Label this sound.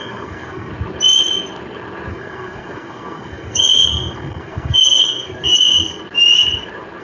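whistle tone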